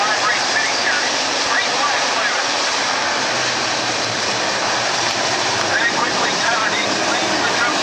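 A field of dirt-track Pro Stock race cars running together, their engines making a loud, continuous noise with pitch rising and falling as cars go by.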